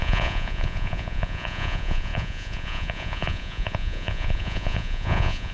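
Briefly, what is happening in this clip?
Low wind rumble on the microphone with scattered sharp clicks.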